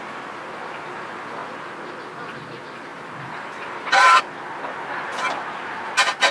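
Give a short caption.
Hydraulic floor jack being worked.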